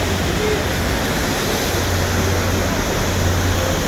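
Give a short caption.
Harbour ambience: a steady low drone that swells and dips, under a wash of wind noise on the microphone and water.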